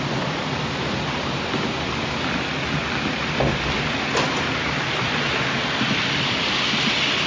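Model trains rolling along the layout's track: a steady rush of small metal wheels on the rails, growing louder in the second half as a locomotive and its wagons pass close by. Two short clicks near the middle.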